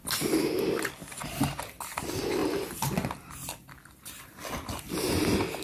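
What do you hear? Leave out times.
Baby monkey sucking milk through a straw from a small carton.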